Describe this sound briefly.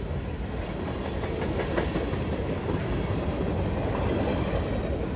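Freight cars of a mixed freight train rolling past at trackside: a steady rumble and clatter of steel wheels on the rails.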